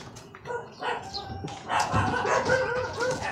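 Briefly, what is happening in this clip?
A dog barking in runs of short, repeated yaps, with scattered knocks and clatter as the plastic washing machine cabinet is tipped and moved.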